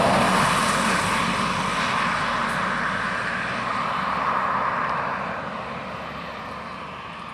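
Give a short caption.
A vehicle passing by.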